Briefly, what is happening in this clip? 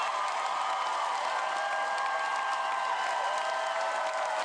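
Large crowd cheering, shouting and applauding in a large stone hall, many voices at once.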